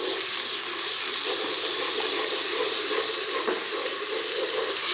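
Garlic paste tipped into hot desi ghee and fried onions in a pot: a sudden burst of sizzling as it hits the fat, then steady sizzling as a spatula stirs, with one knock of the spatula on the pot about halfway through.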